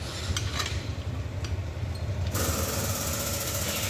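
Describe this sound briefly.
Workshop noise: a steady low hum, with light metallic clicks as the rear brake caliper bracket is handled.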